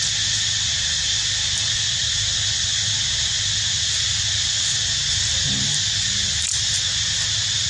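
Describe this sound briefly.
Steady, high-pitched drone of insects.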